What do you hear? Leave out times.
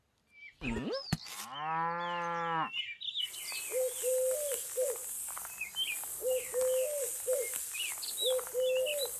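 Farm ambience.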